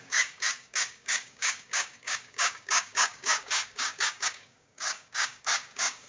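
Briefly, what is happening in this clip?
Hand trigger spray bottle spritzing water onto newspaper laid over a seed tray.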